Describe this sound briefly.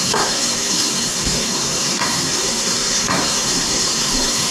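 Chopped raw bacon sizzling as it renders its fat in an Instant Pot on the sauté setting, with a wooden spoon knocking and scraping against the pot as it is stirred.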